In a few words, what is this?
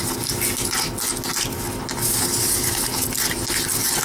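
wax paper wrapper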